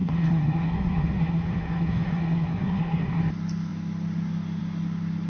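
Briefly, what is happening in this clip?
Microwave oven running: a steady electrical hum with a fan's hiss.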